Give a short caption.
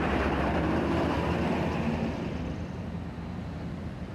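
Heavy-duty Ford pickup's engine running as the truck rolls slowly past.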